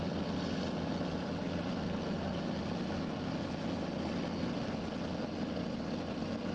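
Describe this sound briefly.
Heavy diesel engines of a Cat D6R bulldozer and a Cat 320D excavator running together in a steady, unbroken drone.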